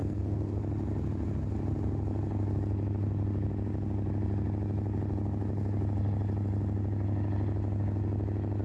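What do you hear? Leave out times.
Boat engine running at a steady speed: a loud, even drone with a strong low hum that holds without change.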